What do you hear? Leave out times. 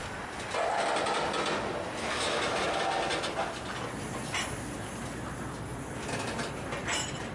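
Train cars rolling past on the rails: a steady rush of wheel and rail noise.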